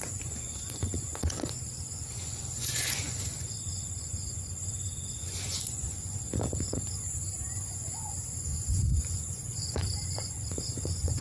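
Crickets chirring steadily, with a few scattered knocks and brief noises, the sharpest about one and a half seconds in.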